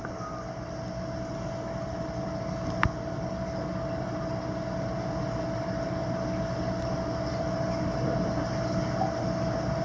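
Steady mechanical hum of aquarium equipment in a fish room, with a constant whine running under it. A single sharp click comes about three seconds in.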